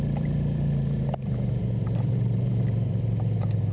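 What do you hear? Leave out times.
ATV engine running under load on a rough dirt trail.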